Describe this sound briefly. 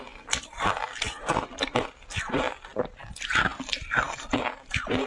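Close-up crunching and chewing of mouthfuls of shaved ice coated in matcha powder: dense, rapid crackling crunches, with a metal spoon scraping and clinking in a glass mug.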